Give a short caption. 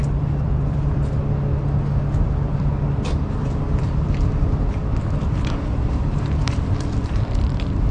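Steady urban rumble of road traffic, with a low engine drone that shifts pitch a couple of times. Scattered light clicks and taps sit on top.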